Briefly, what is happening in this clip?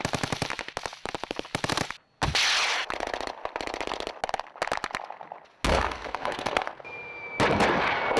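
Live-fire gunfire: long runs of rapid automatic bursts mixed with heavier single shots, including a tank's main gun firing.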